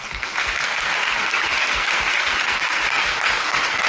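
Audience applauding, the clapping swelling over the first second and then holding steady, with a few sharp individual claps standing out near the end.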